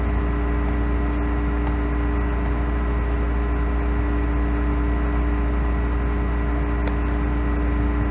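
Steady electrical hum with a faint hiss, the recording chain's background noise, with a few faint clicks.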